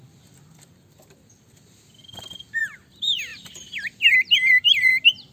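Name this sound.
common iora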